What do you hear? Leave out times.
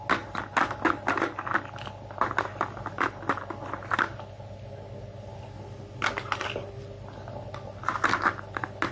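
Toy plastic pizza slices and a plastic spatula being handled against a plastic pan: irregular clicks, taps and scraping rattles, with a steady low hum underneath.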